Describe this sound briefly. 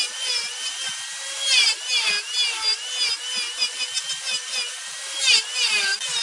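Handheld angle grinder whining as it carves jackfruit wood turning on a lathe.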